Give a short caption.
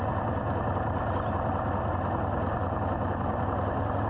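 Motorcycle engine running steadily at low speed as the bike rolls slowly.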